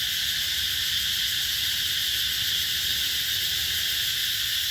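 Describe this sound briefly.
A chorus of cicadas singing: a dense, steady, high-pitched drone that holds unbroken.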